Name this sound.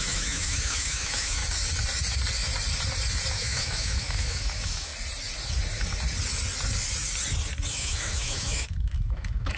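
spray paint can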